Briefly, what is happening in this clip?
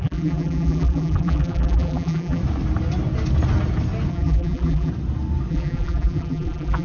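Airliner cabin noise on the ground: the steady low rumble and hum of an Airbus A330's engines and air systems heard from inside the cabin.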